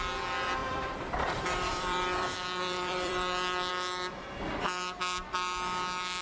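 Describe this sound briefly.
Lorry air horns sounding in long, repeated blasts as a convoy of trucks drives past, with diesel engines running underneath.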